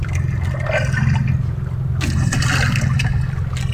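Sea water splashing and trickling against a small outrigger boat's hull, in brief splashes about a second in and again from about two to three seconds in, over a steady low rumble.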